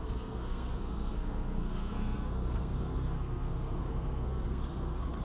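Steady low rumble of a car's engine and tyres heard from inside the cabin while driving slowly, with a faint constant high-pitched tone over it.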